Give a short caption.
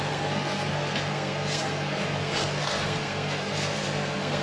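A steady low machine hum, with faint brief rustles of plants being handled in a pot.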